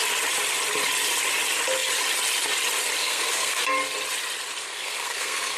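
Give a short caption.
Chicken frying in hot oil with browned onions in a pot, sizzling steadily while it is stirred.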